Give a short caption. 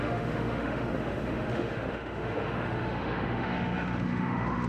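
Military helicopter running loudly and steadily overhead, its rotor noise sweeping slowly up and down in pitch as it moves.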